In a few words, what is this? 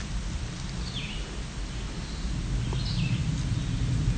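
jet airliner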